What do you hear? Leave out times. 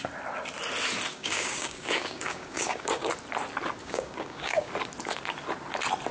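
Crunching and chewing of crispy glazed fried chicken: repeated crisp bites through the coating with irregular crackles throughout.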